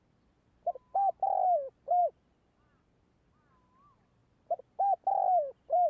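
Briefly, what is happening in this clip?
Spotted dove cooing.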